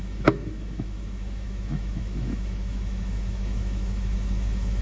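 Steady low mains hum through the sound system, slowly growing louder, with a sharp click about half a second in and a fainter one a second in.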